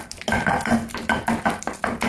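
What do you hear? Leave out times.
Stone pestle mashing avocados in a volcanic-stone molcajete mortar: a run of irregular knocks and scrapes of stone on stone as the fruit is crushed.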